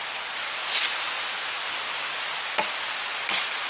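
Hatchet blade being struck down into the end grain of a short upright log to split it: two sharp chopping knocks, the second under a second after the first, with a soft brushing sound about a second in.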